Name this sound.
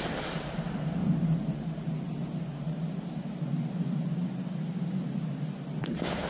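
rifle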